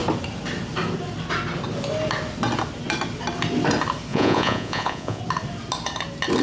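Metal spoon scraping and clinking around the bottom of a bibimbap bowl, scooping up the last of the rice: a steady run of irregular scrapes and clicks.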